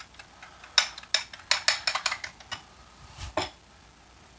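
A whisk clinking against a bowl as egg wash is beaten: a run of quick, irregular clinks lasting about two seconds, then one louder knock.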